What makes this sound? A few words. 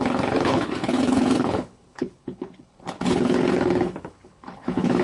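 electric screwdriver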